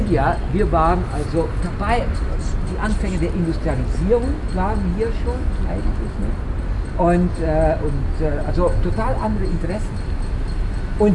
Excerpts from a nightly walk through Brussels with Stephaan; a bit of out-door tourism during a study trip on EU migration-/control policy with Iris and Nadine of v.f.h.
Place Sainte-Gudule, Bruxelles, Belgium, 17 October 2017, ~20:00